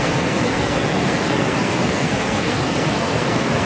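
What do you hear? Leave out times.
Creek water rushing steadily over rocks in small whitewater cascades.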